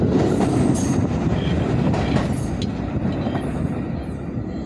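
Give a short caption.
New York City subway train pulling out and running past along the platform track: a steady rumble of steel wheels on rail with clattering over the rail joints.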